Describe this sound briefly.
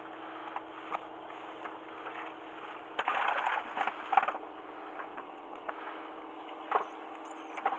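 Knocks and scraping of things being handled on a boat's deck mat, over a steady low hum from the boat.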